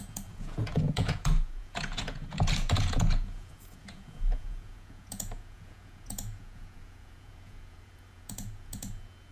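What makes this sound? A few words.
computer keyboard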